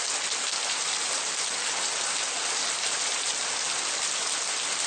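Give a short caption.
Steady heavy rain: an even, unbroken hiss of countless drops pattering on a hard surface, with no change in strength.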